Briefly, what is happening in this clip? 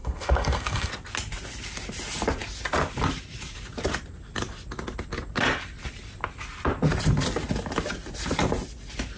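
Packaging being unwrapped by hand: plastic and paper crinkling and tearing, with scattered clicks and knocks of parts being handled.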